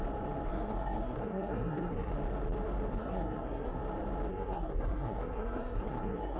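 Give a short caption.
Engine and drivetrain of a WWII-era military vehicle running steadily at cruising speed, heard on board together with road noise, with a constant whine over the drone.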